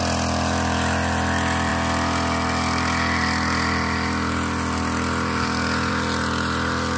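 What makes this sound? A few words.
sprayer engine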